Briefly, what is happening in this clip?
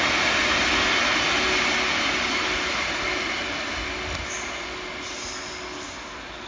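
Two coupled electric locomotives, ED75 757 among them, rolling past on the rails.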